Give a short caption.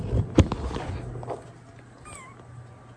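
Domestic cats meowing, about six separate meows, the last few fainter, with a few sharp knocks in between.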